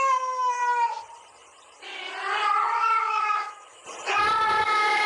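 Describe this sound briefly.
Female cat's mating call.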